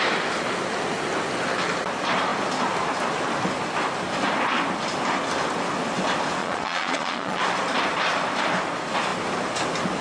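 Hurricane wind and heavy rain: a steady rushing noise, with gusts surging every second or two.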